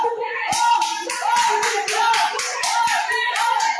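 Rhythmic hand clapping, about four claps a second, starting about a second in. A voice chants the same short phrase over and over beneath it.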